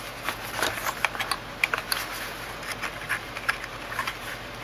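Craft knife cutting through two clipped layers of Bristol board, making a string of small irregular ticks and scratches as the blade works along the panel edge.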